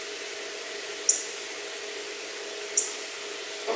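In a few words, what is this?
cardinal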